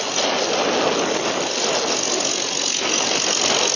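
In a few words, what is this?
propeller aircraft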